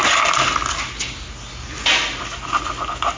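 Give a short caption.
Crumpled aluminium foil crinkling and rustling, with light clinks against a glass jar, as wads of foil are pushed into copper sulphate solution. The sound comes in scattered bursts with short pauses between them.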